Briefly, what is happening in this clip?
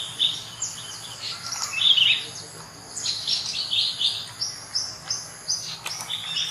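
Birds chirping: many short, high calls coming in clusters, with a single sharp click late on.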